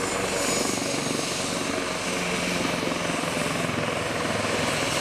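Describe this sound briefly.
AgustaWestland AW139 twin-turbine helicopter running on the ground with its rotors turning: a steady turbine whine over the rotor noise, holding level throughout.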